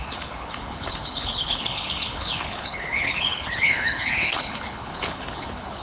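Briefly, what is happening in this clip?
Songbirds singing in short, gliding, warbling phrases and trills over a steady outdoor hiss, with a few sharp clicks.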